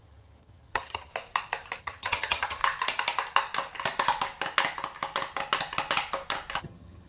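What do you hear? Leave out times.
Eggs being cracked and handled over a plastic tub, scattered taps and knocks with one louder knock.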